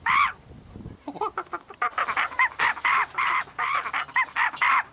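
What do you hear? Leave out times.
Frog croaking: two long runs of rapid, trilled croaks.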